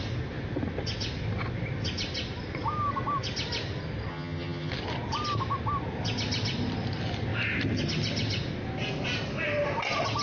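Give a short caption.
Birds chirping.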